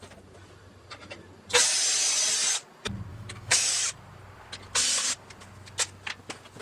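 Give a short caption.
Cordless drill running in bursts.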